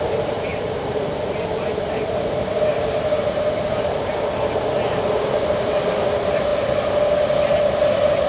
approaching West Oakland Bart /subway/ station and a ride through a tube under the SF Bay towards The San Francisco